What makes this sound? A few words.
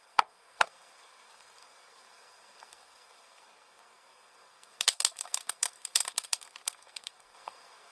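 knocking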